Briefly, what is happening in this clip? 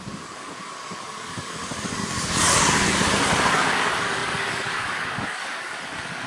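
A road vehicle passing close by.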